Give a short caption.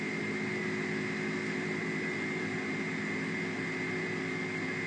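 Engines of a Boeing 747-400, four General Electric CF6-80C2 turbofans, heard inside the cabin from behind the wing at climb power: a steady drone with a high whine over a low hum.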